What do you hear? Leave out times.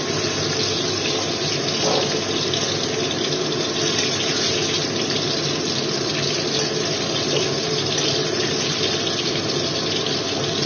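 Whole peeled potatoes sizzling steadily as they fry in hot oil in a metal kadai, with a few light clicks of a metal spatula turning them.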